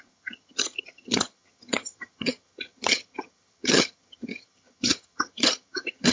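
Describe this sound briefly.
A person chewing hard, crunchy food.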